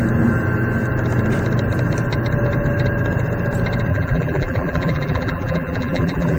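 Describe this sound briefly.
Steady low background hum.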